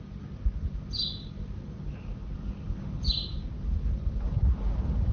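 A bird repeating a short, high, falling chirp twice, about two seconds apart, over a low rumble with a few dull thumps near the end.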